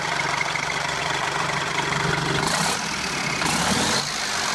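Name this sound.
diesel engine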